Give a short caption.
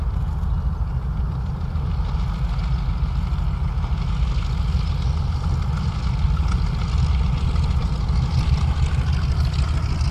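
Twin radial engines of B-25 Mitchell bombers running at taxi power: a deep, steady rumble with propeller noise.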